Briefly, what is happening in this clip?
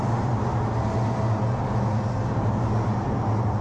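Singapore MRT train running: a loud, steady rumble with a strong low hum and no breaks.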